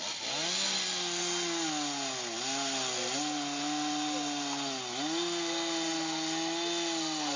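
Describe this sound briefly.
Petrol two-stroke chainsaw running at high revs as it carves into an upright log.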